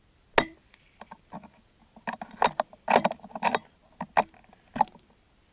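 .22 rimfire rifle shot: one sharp crack, followed over the next few seconds by a string of short clicks and knocks.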